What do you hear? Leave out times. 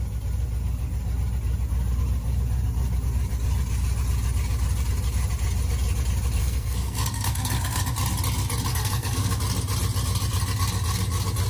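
LS-swapped 6.0-litre V8 in a Chevy S10, fitted with a large Cam Motion Junkyard Dog nitrous camshaft, running at a steady idle. It is heard first from inside the cab.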